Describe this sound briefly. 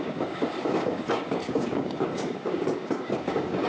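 Train wheels clattering over rail joints, heard from inside a wooden guard's van on a moving train: a steady rumbling run full of short knocks and rattles.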